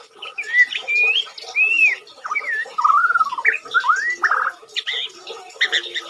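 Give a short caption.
White-rumped shama singing: a long run of varied phrases of quick whistled notes that glide up and down, with short gaps between phrases. The bird is in molt yet still singing freely.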